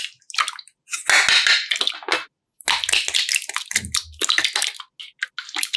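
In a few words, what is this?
slime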